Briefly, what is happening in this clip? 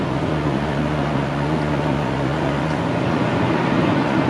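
Road vehicle noise: a steady low engine hum under a wash of traffic sound that swells and fades a few times.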